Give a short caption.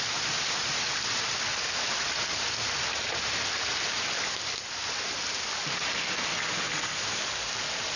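Water pouring and splashing steadily out of a television set, a continuous rushing hiss with a few faint clicks.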